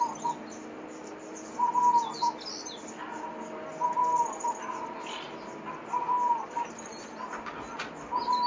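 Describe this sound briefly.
Young common starlings calling from a nest box: a continuous high, scratchy chatter.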